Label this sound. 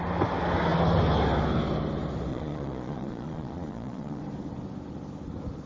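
vehicle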